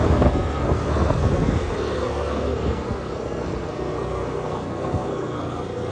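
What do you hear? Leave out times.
Motorbike engine running steadily while it is ridden, with wind rumbling on the microphone.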